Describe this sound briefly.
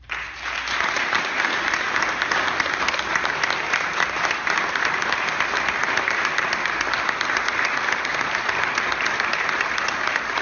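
Audience applauding, with the singers on stage clapping too.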